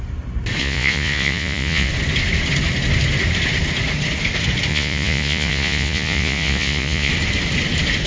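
Hail and heavy rain pelting down, a dense hiss full of small ticks over a low rumble. It starts about half a second in, after a short quieter stretch.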